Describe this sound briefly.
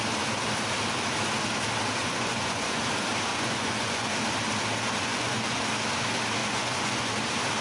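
Heavy downpour, steady and loud, rain hammering onto a brick-paved courtyard and a flooded lane.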